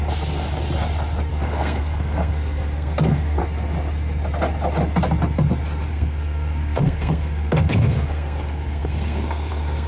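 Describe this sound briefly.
CNG-powered Leach 2R-III rear-loader garbage truck running at a steady low idle.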